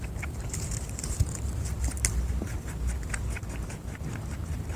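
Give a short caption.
Flemish Giant rabbit nibbling and chewing grass close up: faint, quick crunching clicks that come in clusters.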